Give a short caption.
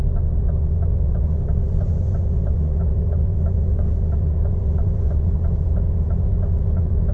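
Scania R450's 13-litre inline-six diesel idling steadily, heard from inside the cab. A single sharp click comes late on.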